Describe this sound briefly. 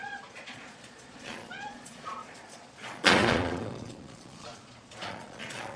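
Three loud bangs of an animal enclosure being knocked, each ringing on for a moment.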